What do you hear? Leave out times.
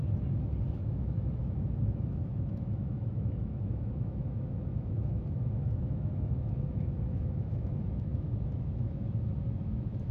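Jet airliner landing, heard from inside the passenger cabin: steady engine and airflow noise on the final approach, with a faint tone that slowly falls.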